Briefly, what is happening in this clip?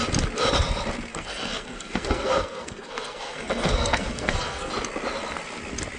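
Cube Stereo 170 full-suspension enduro mountain bike riding down a rocky dirt trail: tyres crunching over dirt and rock while the bike rattles and knocks over the bumps.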